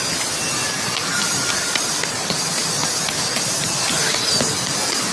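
Sharp, irregular clicks, two or three a second, over a steady outdoor background hiss.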